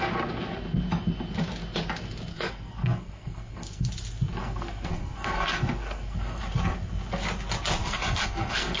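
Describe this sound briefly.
Ornate crayfish shell being cut and twisted apart by hand with a small knife on a plastic cutting board: irregular clicks, cracks and knocks of shell and blade, over a steady low hum.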